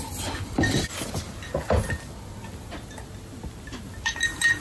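A person drinking from a glass: two faint swallows about a second apart, then a few small clicks near the end, otherwise near silence.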